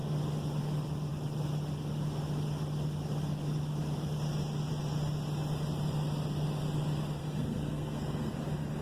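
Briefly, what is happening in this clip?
Steady low droning hum of ship engines over a constant rushing noise.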